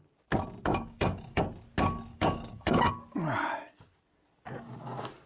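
A car road wheel being knocked loose from its hub: about eight heavy thunks, a little under three a second, then a short scrape as the wheel comes away.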